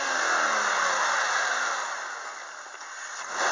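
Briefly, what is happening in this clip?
BMW M54 3.0-litre straight-six petrol engine of an X5 E53 being revved in neutral.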